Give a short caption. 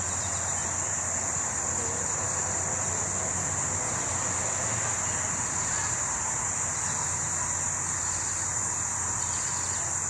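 Steady, high-pitched insect chorus.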